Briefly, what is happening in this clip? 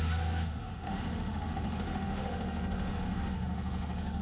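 Straight-piped Caterpillar C10 diesel of a Peterbilt 357 roll-off truck pulling down the highway, heard from inside a following car over road noise.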